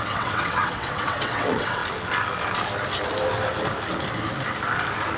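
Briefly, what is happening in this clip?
Model trains running on the layout's track: a small electric locomotive motor hums steadily, with light clicking of wheels over the rail joints.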